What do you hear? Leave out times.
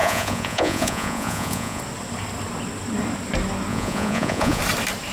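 Irregular sharp knocks and taps of wood and tools being worked.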